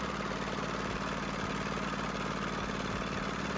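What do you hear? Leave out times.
Small engine running steadily with a fast, even beat, typical of an engine-driven pump drawing down a pond through a large pipe.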